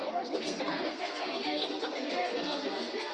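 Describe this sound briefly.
Several people talking over one another in an agitated babble of overlapping voices.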